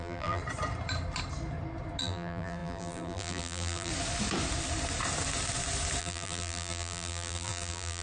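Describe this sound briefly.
Eggplant chunks sizzling in oil in a frying pan, turned with metal tongs.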